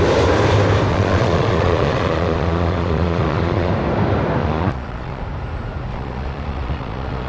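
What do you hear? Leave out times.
Boeing 777-200ER jet airliner passing close by.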